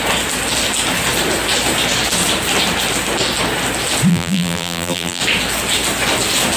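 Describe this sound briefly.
Steady rain pattering.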